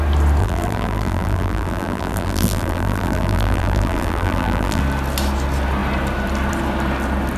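Black kitten gnawing and biting at a cooked corn cob held in a hand: wet squishing with a few sharp crunches, over a steady low rumble.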